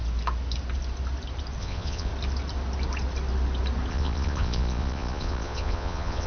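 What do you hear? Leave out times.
Very old gasoline dripping and trickling from a broken fuel valve on an old generator into a drain pan already holding fuel, with scattered small drips.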